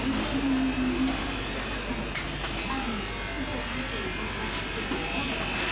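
Indistinct voices talking over a steady buzzing hiss with a low hum, with one sharp click a little before halfway.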